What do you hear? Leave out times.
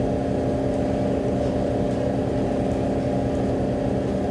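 A steady low hum with a faint hiss: room tone, with no other sound standing out.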